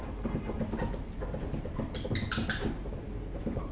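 Barraband parakeet (superb parrot) talking quietly to himself: a soft, rapid chattering of small clicks and mutters, broken around the middle by a quick run of three or four sharp, high chirps and one more near the end.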